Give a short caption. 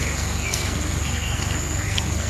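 Outdoor ambience: a steady high-pitched insect drone over a low rumble, with scattered short, faint rising chirps.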